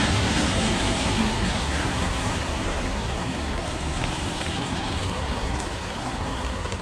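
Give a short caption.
Strong nor'easter wind gusts and rain buffeting a GoPro's microphone: a dense rushing noise that swells and eases with each gust.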